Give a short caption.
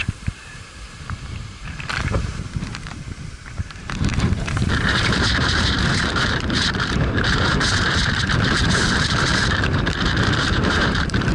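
Storm wind buffeting the microphone in heavy gusts.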